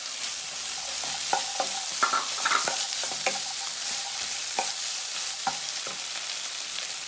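Onion-tomato masala sizzling steadily in a nonstick pan while green peas are stirred into it with a wooden spatula, which scrapes and taps against the pan several times.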